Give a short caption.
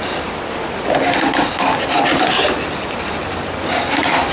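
A shop-built long-based hand router plane scraping its cutter over wood in quick short strokes, shaving out a shallow recess. The strokes come in runs broken by a few short pauses.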